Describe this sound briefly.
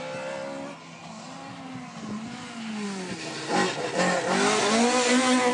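Rally cars driven flat out, the first a Mk2 Ford Escort, engines revving hard, their pitch climbing and falling again and again through gear changes and braking for a corner. Several loud passes close by.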